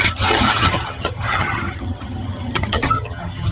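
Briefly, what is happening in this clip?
Mini excavator's diesel engine running while its bucket scrapes and knocks against broken concrete slab pieces.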